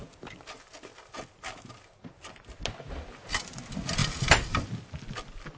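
Irregular knocks and clicks of hands and body on stone as a person prostrates full-length on a rocky slope, with a louder scraping rush about three and a half seconds in that lasts just over a second.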